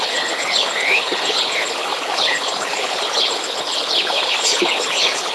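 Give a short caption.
Small waves lapping at the edge of a reservoir, a busy patter of little splashes.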